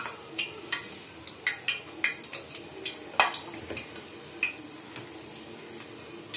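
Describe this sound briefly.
Paakundalu deep-frying on a low flame in a metal kadai, the oil sizzling steadily.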